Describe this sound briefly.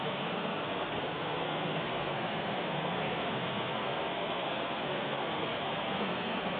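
Steady, even rushing noise with no other distinct sounds.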